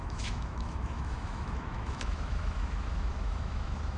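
A small camper van's engine running, a steady low rumble, with a few faint light clicks on top.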